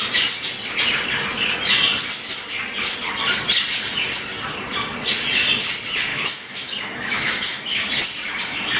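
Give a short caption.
Pet budgerigars chattering without a break, a dense run of short high calls.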